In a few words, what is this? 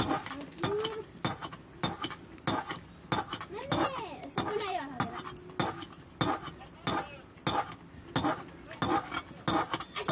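stirring spoon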